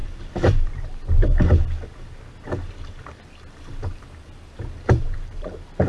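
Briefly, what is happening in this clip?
Rowing a Venetian boat: oars knocking in their wooden oarlocks and working the water in an uneven stroke pattern, over a low rumble.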